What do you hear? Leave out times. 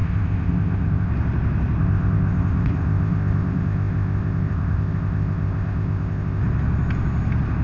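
Ride noise inside a city bus cruising at steady speed: engine drone and tyre and road rumble.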